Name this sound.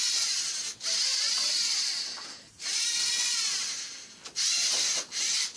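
robot motor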